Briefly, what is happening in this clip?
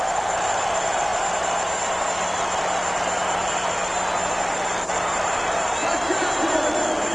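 Large arena crowd cheering and shouting.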